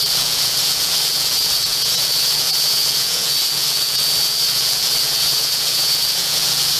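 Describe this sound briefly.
Small drone's electric motors and propellers whining loudly and steadily, as heard from its onboard camera, with a high constant tone over a lower hum.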